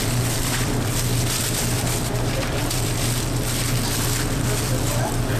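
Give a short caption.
Food-stall work sounds: irregular light clicks and clatter over a steady low hum.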